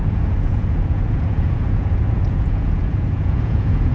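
Steady low rumble of outdoor background noise, with no other distinct sound.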